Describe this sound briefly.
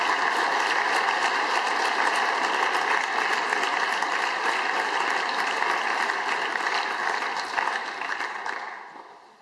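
Audience applauding.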